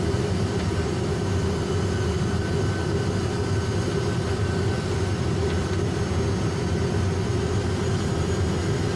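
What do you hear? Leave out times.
Airbus A320 flight-deck noise on final approach with the landing gear down and flaps at full: a steady rumble of airflow and jet engines at approach thrust, with a faint high steady tone above it.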